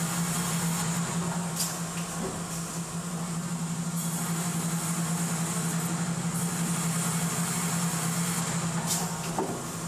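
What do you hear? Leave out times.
Sawmill processing-line machinery running steadily: a constant low hum under a broad mechanical rush, with a few brief knocks as timber passes through.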